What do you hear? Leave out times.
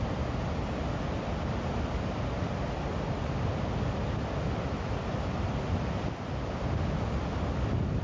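Creek waterfall running high with spring snowmelt: a steady booming rush of falling water, with wind buffeting the microphone.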